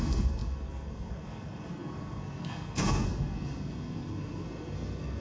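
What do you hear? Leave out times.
Sheet-metal access doors of a generator's soundproof canopy being shut.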